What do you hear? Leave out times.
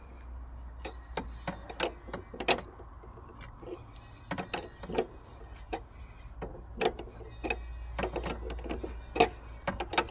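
Irregular sharp metallic clicks of a ring spanner working the nut on top of a car's front shock absorber piston rod as the nut is unscrewed, the clicks often coming in quick little clusters.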